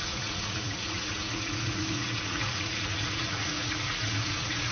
Preparing water for tea
Recording of ne filling a steel bowl in the kitchen.
Recorded using Rode fly mic connected to Samsung s9e.
filling, stove, sink, Tap, water, steel, Kitchen, bowl, running